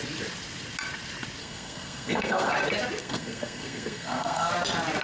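Beaten egg sizzling in a hot rectangular egg roll pan while a rolled omelette is cooked, louder for about a second, two seconds in, as fresh egg meets the pan. A few sharp clicks of chopsticks against the pan.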